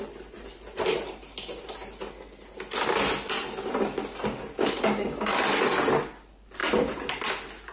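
Paper and plastic packaging of a pair of wireless headphones being handled, crinkling and rustling in several irregular bursts. The loudest bursts come about three seconds in and again around five to six seconds in.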